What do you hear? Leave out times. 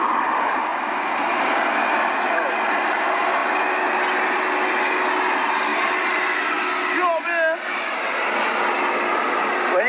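Backhoe loader's diesel engine running as it drives along the road, heard as a loud, steady roar.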